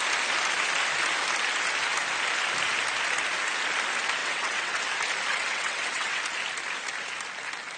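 An audience applauding: steady, dense clapping that fades out near the end.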